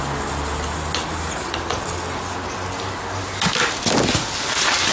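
Light clicks, then a short clatter of sharp knocks about four seconds in, as a tyre-plug insertion tool is pulled out of a scooter tyre's tread and handled. A low hum runs underneath.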